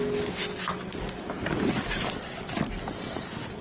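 A large hardcover textbook being closed and handled together with a paper notebook: a few short dull knocks, about a second in and again near three seconds, with light paper rustling between.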